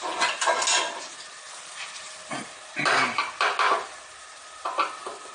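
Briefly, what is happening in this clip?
A screwdriver undoing screws from the steel cabinet of a laboratory oven: scattered metallic clicks and scrapes.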